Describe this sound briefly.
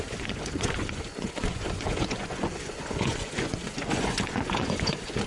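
Mountain bike descending a rocky forest trail: tyres crunching over loose stones, with frequent short knocks and rattles from the bike as it hits rocks, over a rush of wind on the microphone.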